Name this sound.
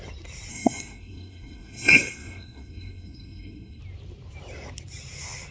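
kettlebell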